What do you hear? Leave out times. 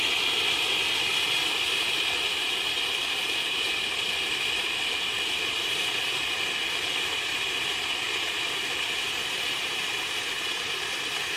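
A row of Vulcan Bengal fuego coloured flares burning with a steady hiss, which slowly thins and quietens as the flares burn out one by one.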